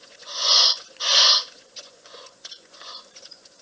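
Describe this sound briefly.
An animal calling.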